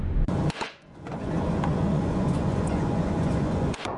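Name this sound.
carbine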